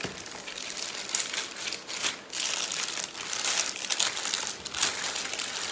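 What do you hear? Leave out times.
Plastic courier mailer bag crinkling and crackling irregularly as it is handled and pulled open by hand at its sealed top.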